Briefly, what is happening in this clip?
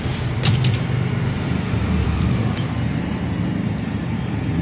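Computer keyboard keystrokes, a few scattered taps while typed text is corrected, over a low steady hum.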